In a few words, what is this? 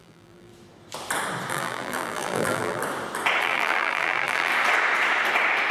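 table tennis ball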